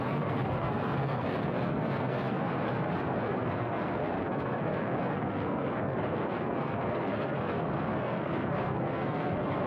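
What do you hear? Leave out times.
Steady rush of wind over the microphone of a camera mounted on a car's roof, mixed with tyre and road noise from the car driving along.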